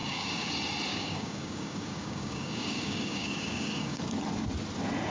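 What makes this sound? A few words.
breathing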